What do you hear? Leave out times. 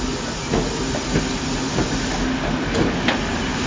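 Class 52 steam locomotive rolling past tender-first, with a steady hiss of steam and a few short knocks from the running gear.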